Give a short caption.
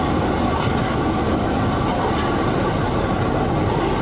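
Motor draisine running along a narrow-gauge railway track: a steady engine drone with the wheels rattling and clicking over the rough rails and joints.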